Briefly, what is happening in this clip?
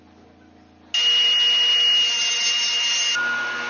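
A low steady machine hum.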